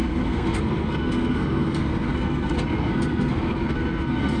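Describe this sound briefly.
Cabin noise of a Boeing 737-900ER taxiing, its CFM56-7B jet engines running at low thrust: a steady drone with a steady high whine over it, heard from inside the cabin beside the wing.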